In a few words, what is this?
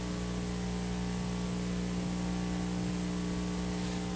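mains hum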